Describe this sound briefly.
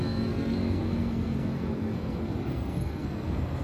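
Busy city street traffic: a steady low rumble of vehicle engines.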